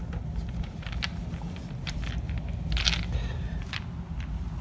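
Handling noise from a folded mesh fabric shade and a bundle of ball-ended bungee cords being picked up and moved: a run of soft rustles and small clicks, the loudest about three seconds in.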